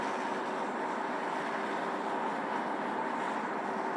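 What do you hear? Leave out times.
Steady road noise of a car driving at speed on asphalt: tyre roar and wind with a faint steady tone.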